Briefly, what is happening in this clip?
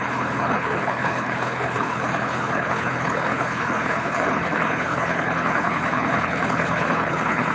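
A motor running steadily.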